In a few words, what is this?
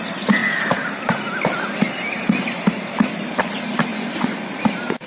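hammering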